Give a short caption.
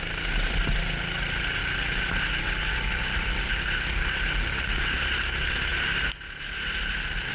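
270 cc four-stroke rental kart engine running at racing speed, heard from an onboard camera, with heavy vibration and rumble on the mount. The sound jumps abruptly several times.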